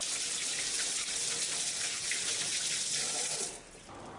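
Running water, a steady stream of about three and a half seconds that starts and stops abruptly.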